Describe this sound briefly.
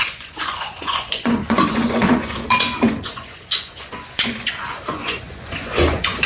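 Close-up eating sounds: chewing and mouth noises, with scattered clicks of a spoon and chopsticks against ceramic bowls and a metal tray.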